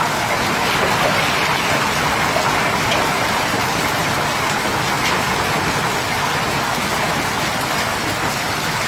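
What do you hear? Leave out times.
Hail and heavy rain pelting a paved surface, a steady dense noise of hits.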